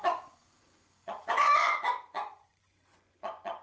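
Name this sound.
chicken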